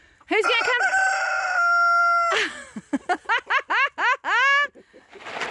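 A rooster crows once, about half a second in; the call lasts about two seconds and ends on a long held note. It is followed by a quick run of about six short rising-and-falling chicken calls, the last one drawn out.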